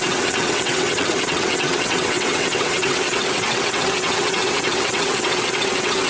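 Double-layer napkin folding machine running at speed: a steady, fast mechanical clatter over a constant hum.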